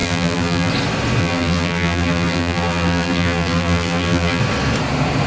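Freshly fried, still-hot hatahata fizzing and bubbling in cold nanban vinegar marinade: a steady watery hiss with a few small pops.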